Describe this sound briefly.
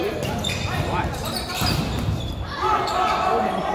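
Volleyball rally in a gymnasium: repeated sharp slaps of the ball off players' arms and hands, with players shouting and calling through the play.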